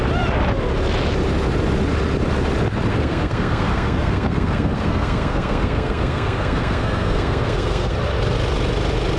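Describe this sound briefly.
Go-kart engine running as the kart is driven on the track, with heavy wind buffeting on the microphone. The engine's pitch wavers faintly as the revs change.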